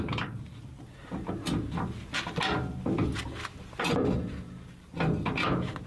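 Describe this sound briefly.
Cast iron door and fittings of a Dominion & Grimm maple syrup evaporator's arch being fitted by hand: irregular metal clanks and knocks, coming in clusters.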